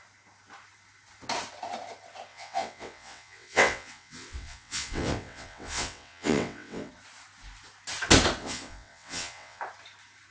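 Kitchen clatter: a refrigerator door opened and shut, with a run of separate knocks and bumps of things being handled, the loudest about three-quarters of the way through.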